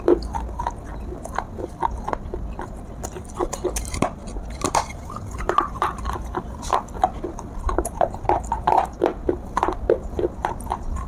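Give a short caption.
Close-up biting and chewing of pieces of a large clay pot (matka) soaked in water for 24 hours: irregular crunches and sharp cracks as bits of the fired clay break off between the teeth.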